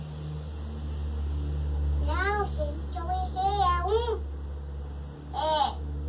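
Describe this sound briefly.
A few short, high-pitched rising-and-falling vocal sounds.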